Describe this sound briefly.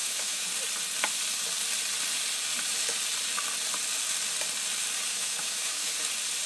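Chicken wings, onion, potato and carrot sautéing in oil in a non-stick frying pan over medium-low heat: a steady sizzle, with a few light scrapes and taps of a wooden spatula stirring.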